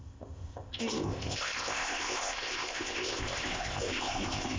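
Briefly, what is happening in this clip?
Toilet flushing.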